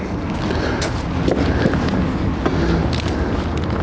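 Stiff new leather latigo straps on a western saddle being handled, a run of irregular small clicks and rustles as the straps are pulled and moved, over a steady low background rumble.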